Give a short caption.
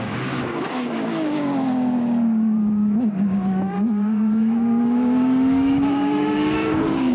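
Porsche 911 rally car's flat-six engine at full rally pace.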